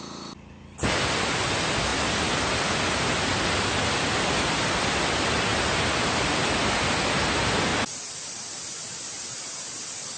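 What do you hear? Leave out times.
Compressed air jetting steadily through a small homemade arcjet thruster's nozzle, a loud even hiss.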